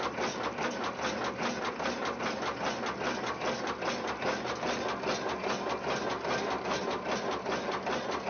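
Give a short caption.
IPM 2000 closed-type steel buckle machine running steadily at production speed, its tooling forming steel strapping buckles. The sound is a rapid, even train of metallic clicks over a steady machine hum.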